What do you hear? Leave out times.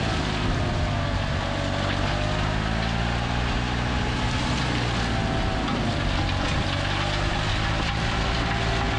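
Green Climber LV600 remote-controlled tracked mower's Kohler engine running steadily while its forestry mulching head shreds brush and branches.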